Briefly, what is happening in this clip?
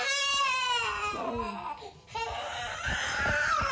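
A toddler crying hard, in loud wavering wails that break off and start again.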